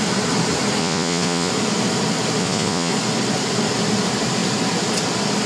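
Steady whooshing machine noise of a car wash tunnel, heard muffled from inside a car.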